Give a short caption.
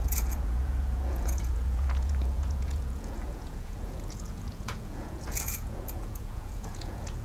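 Wet squishing of ripe mango pulp being squeezed by hand in a steel bowl, with a few light clinks, two of them sharper.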